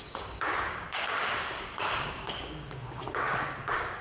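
Table tennis rally: a celluloid-type ball clicking sharply off rubber-faced rackets and bouncing on the table, a hit every half second to a second, each click trailing a short echo from the hall.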